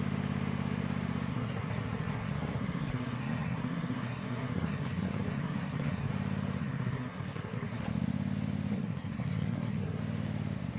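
Polaris side-by-side's engine running at low, steady revs as the machine backs off a rock under throttle, with two short revs up and back down in the last few seconds.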